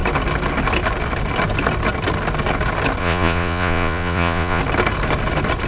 Soundscapes > Nature
The sound of the rain on the window positioned on the roof of the house